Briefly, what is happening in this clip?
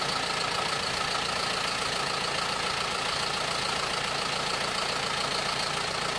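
Farm tractor's diesel engine idling steadily, the same even note with no revving or change in pitch.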